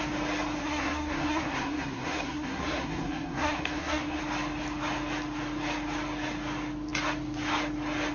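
Hands rubbing and raking damp fine couscous semolina against a metal dish: a steady gritty scraping in repeated strokes, more distinct near the end. This is the water being worked into the grains so they absorb it evenly and don't clump.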